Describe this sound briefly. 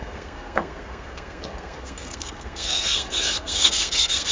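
Sandpaper rubbed by hand along the edge of a steel knife blank.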